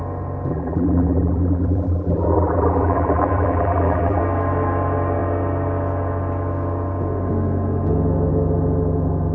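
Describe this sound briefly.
Large bronze gongs struck with soft mallets, their deep tones ringing on and overlapping.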